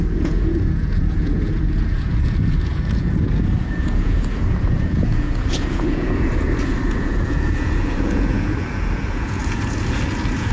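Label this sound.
wind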